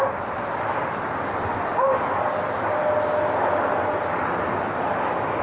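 Hunting dog barking twice, about two seconds apart, the second bark louder, over a steady rushing hiss.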